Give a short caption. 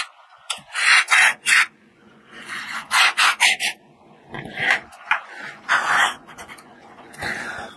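A hand tool rubbed over the bumpy surface of a finished diamond painting, scraping across rows of small resin drills.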